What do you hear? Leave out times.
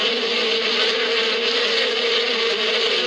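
Dense drone of many honeybees flying around the entrance of a hive.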